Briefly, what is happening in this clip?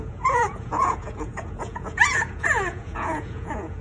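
Young puppies whimpering and whining: a string of short, high cries that slide down in pitch.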